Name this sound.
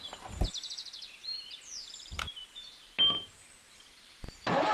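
tractor engine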